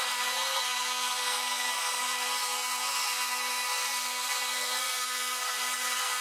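Fire truck sirens sounding together, loud and steady: a fast yelp rising and falling several times a second over steady held tones.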